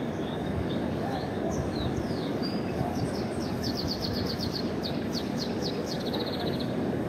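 A small songbird singing: scattered chirps, then a run of quick descending notes and a fast trill about three-quarters of the way through. Steady outdoor background noise underneath.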